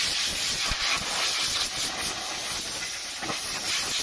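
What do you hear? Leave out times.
Compressed-air blow gun hissing steadily as it blasts caked dirt out of a car radiator's fins, dipping briefly now and then as the nozzle moves.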